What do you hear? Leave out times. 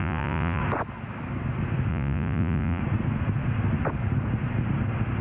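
Space Shuttle Columbia's solid rocket boosters and main engines during ascent, heard over broadcast audio as a loud, steady low rumble.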